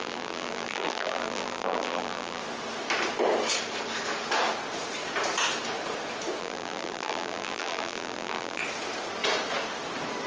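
Irregular sharp knocks and clacks, one or two a second and unevenly spaced, each with a brief ring, over a faint steady hum.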